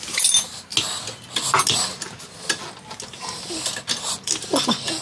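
Trolley jack being worked to lift the car's rear hub into place: irregular metallic clicks and clunks, the sharpest about half a second, two seconds and five seconds in.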